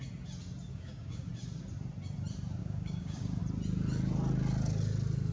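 A motor vehicle's engine going past: a low steady hum that swells to its loudest a little past midway, then fades. Short high chirps are scattered over it.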